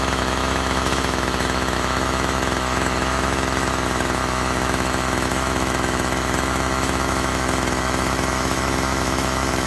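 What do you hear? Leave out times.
Brush cutter's small engine running steadily.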